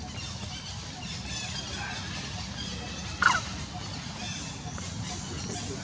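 A single short squeal falling in pitch about three seconds in, over faint scattered high chirping.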